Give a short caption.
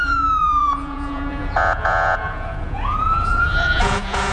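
Several emergency-vehicle sirens sounding at once, with slow rising and falling wails overlapping.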